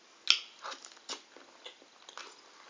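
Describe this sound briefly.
Close-up eating sounds: irregular wet chewing and lip smacks with many sharp clicks, as a whole roast chicken is pulled apart by hand and eaten with rice and flatbread.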